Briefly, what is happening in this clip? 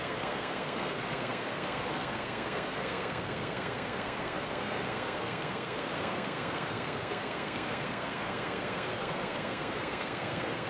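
Steady, unbroken rushing din of a fish-processing line at work: conveyors and machinery running with water washing over the belts, and a faint steady high tone above it.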